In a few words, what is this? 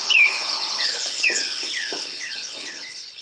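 bird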